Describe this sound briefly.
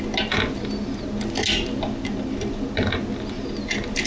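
Irregular sharp metallic clicks and clinks, about eight, from tools and the rear cassette being handled while the sprockets are taken off a road bike's rear wheel, over a faint steady low hum.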